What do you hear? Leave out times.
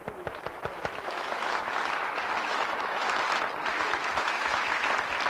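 Audience applauding: scattered clapping that swells into steady applause.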